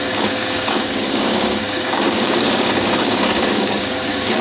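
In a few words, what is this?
power tool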